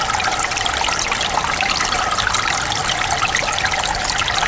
Hoellegrundsbach near Bonaforth, Deutschland - 140809HoellegrundsbachMitte
placing the microphone on a stone in the stream, which doesn't has much water because of summer. Rode NT4 and Fostex FR2
Hann. Münden, Germany, August 2014